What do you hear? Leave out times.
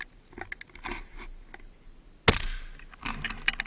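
Brush rustling and twigs cracking under a hunter's footsteps in dry scrub.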